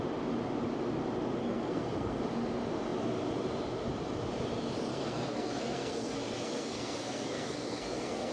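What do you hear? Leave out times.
Taiwan High Speed Rail 700T electric train pulling out and accelerating past along the platform: a steady rush of wheels and air with a whine that slowly rises in pitch, and two louder hissing swells.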